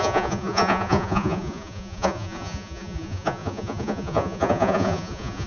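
Small plastic Playmobil animal figures being handled and set down on a tabletop: a scatter of light clicks and taps.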